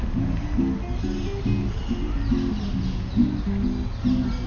cologne, stadtgarten, gitarrenspiel auf wiese - cologne, stadtgarten, gitarrenspiel auf wiese
gitarrenspiel auf wiese im park nord ost, stereofeldaufnahmen im september 07 nachmittags
project: klang raum garten/ sound in public spaces - in & outdoor nearfield recordings